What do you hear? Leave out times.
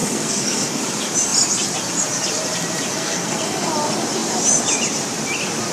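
Background ambience.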